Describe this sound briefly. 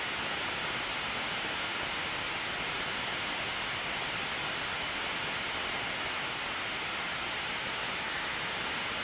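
Steady, even rushing noise inside the cockpit of an Aero L-39 Albatross jet trainer in level flight: engine and airflow noise heard through the intercom, with no change in level.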